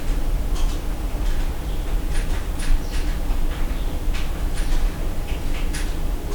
Soundscapes > Indoors
Kitchen Soundscape
The sound of my house's kitchen in silence. You can hear the hum of the fridge and my roommate typing in his room. Recorded with the integrated microphones on a Zoom H5, stereo settings.